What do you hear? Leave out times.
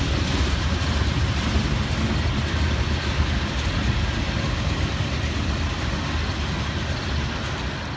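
Freight cars rolling past close by: a steady rumble and rattle of steel wheels on rail with an occasional clank.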